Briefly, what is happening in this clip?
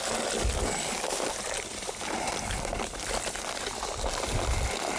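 Paper bag of dry mortar mix crinkling and rustling as it is handled and tipped, with the powder pouring out into a plastic pail in irregular crackles.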